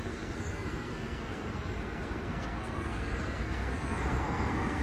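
Steady outdoor rumbling noise, growing slowly louder toward the end, with a few faint high chirps.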